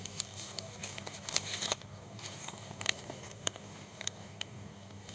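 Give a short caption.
A lollipop wrapper being peeled and pulled off by hand.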